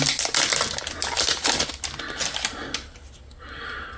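Magic: The Gathering collector booster pack wrapper being torn open and crinkled by hand: a rapid run of crackles for about two seconds, then a few soft rustles as the cards come out.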